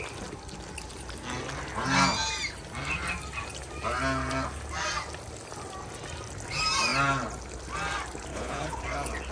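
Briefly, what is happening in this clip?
Domestic fowl calling.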